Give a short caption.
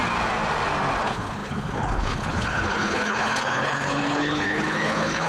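Porsche 997 GT3 Cup race car's flat-six engine, heard from the cockpit, running on a 59 mm intake restrictor.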